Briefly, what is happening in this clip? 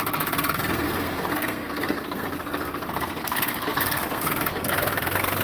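Small DC motor of a homemade toy tractor running continuously, driving its plastic reduction gears as the tractor pulls a loaded cardboard trolley, its pitch rising and falling several times as it goes.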